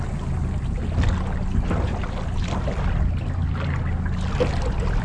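Small boat's motor running at low speed: a steady low hum, with a light wash of water and wind noise over it.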